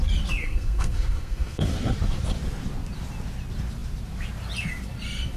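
Birds chirping in short calls, several around the start and a cluster near the end, with one sharp knock a little under two seconds in, over a low steady rumble.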